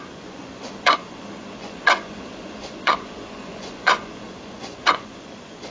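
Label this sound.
clock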